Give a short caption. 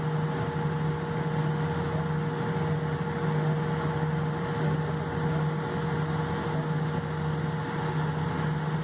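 Steady cabin hum of a Boeing 787-8 airliner taxiing with its jet engines at low power, with a few steady tones in it.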